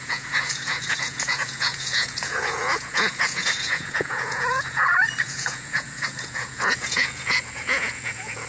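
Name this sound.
dog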